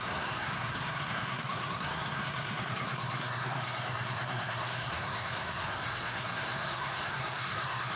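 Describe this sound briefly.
Yamaha V Star 1300's V-twin engine idling steadily through a Cobra aftermarket exhaust, with an even low pulse.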